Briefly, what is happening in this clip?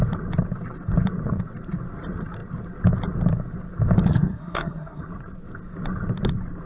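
Paddle strokes splashing and water rushing past an outrigger canoe being paddled hard.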